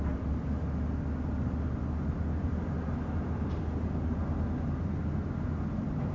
Fort Calgary Park ambience
city sounds heard in Fort Calgary Park
Alberta, Canada